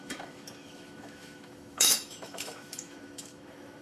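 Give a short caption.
Hand tools clinking against the steel springs and shoe hardware of a drum brake.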